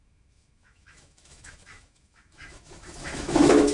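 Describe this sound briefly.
Ducks on a concrete floor.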